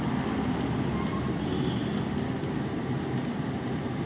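Steady low hum and hiss of background machine noise, with no breaks or distinct events.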